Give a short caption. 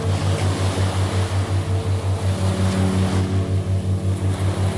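Meditation background track.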